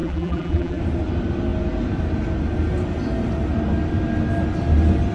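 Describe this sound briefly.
A London Underground District line train heard from inside the carriage, running along the track with a steady rumble of wheels on rails.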